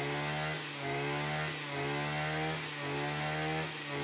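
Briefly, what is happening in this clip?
Maruyama BIGM BP2520M brush cutter's small 25.2 cc two-stroke engine revving: a few throttle blips.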